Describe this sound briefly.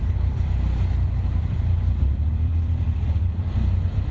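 Caterham sports car's engine running at low revs as the open car creeps along, a steady low rumble.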